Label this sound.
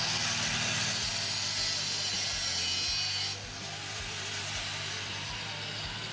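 angle grinder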